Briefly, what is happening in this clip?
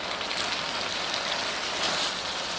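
Fettuccine in coconut-milk lodeh sauce simmering in a pan with a steady soft hiss.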